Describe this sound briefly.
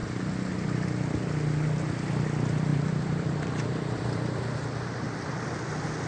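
Sea waves breaking and washing over a rocky reef shore: a steady rush of surf.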